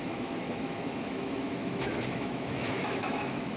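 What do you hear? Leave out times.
Škoda 32Tr SOR trolleybus running, heard from inside.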